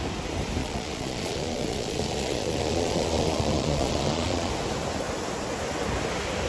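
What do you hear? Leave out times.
Ocean surf breaking on a sandy beach.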